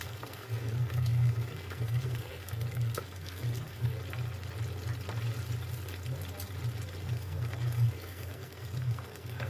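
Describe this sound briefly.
Batter-topped tofu fritters deep-frying in hot oil in a pan: steady sizzling and crackling with scattered sharp pops, as the pieces are turned over with metal tongs.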